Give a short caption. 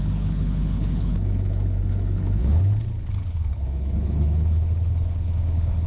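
LS V8 swapped into a 1980 Chevy C10, exhausting through dual Thrush glasspack mufflers, idling shortly after a cold start.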